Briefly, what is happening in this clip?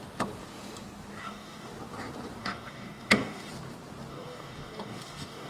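Scattered sharp clicks and knocks of hands working a power steering hose and an orange plastic plug at the fluid reservoir. There are about four.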